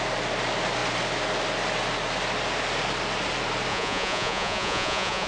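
A Cabo 45 Express sportfishing boat running under way: a steady low engine drone under an even rush of water and wind.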